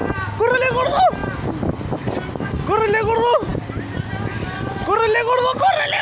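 Voices shouting three drawn-out, high-pitched yells about every two seconds, each swooping up at the start and dropping off at the end, over a steady outdoor rumble with wind on the microphone.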